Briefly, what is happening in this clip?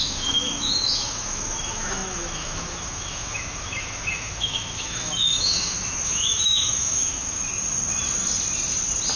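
Cicadas droning in a steady, high-pitched chorus. Short high notes ring out above it now and then in small clusters.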